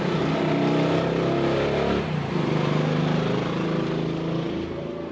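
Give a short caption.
A motor vehicle passing close by.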